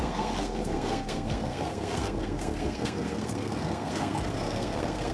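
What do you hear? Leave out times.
Modified Mazda rotary engine running loud and being revved, its pitch sweeping up and down several times.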